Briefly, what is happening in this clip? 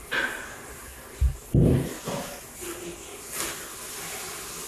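Handling noise: about eight irregular knocks and thumps of objects being moved and set down on a hard surface.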